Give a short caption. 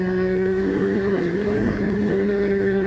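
Sport motorcycle engine running at speed, heard from on the bike with wind rushing past.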